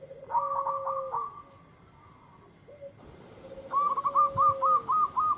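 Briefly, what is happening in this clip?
Zebra dove (perkutut) cooing.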